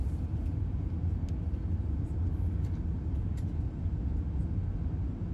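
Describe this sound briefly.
Steady low rumble inside the cabin of an Airbus A380 climbing out after takeoff: its four Rolls-Royce Trent 900 engines at climb power and the rush of air along the fuselage.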